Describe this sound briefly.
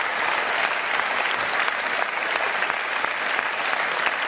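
Large audience applauding, many people clapping at once in a steady, dense patter.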